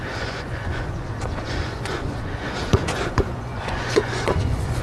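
A basketball bouncing on a hard outdoor court: four short, sharp thuds in the second half, with low background noise between them.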